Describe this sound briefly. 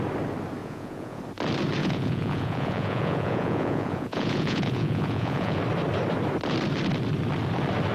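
Heavy siege artillery firing.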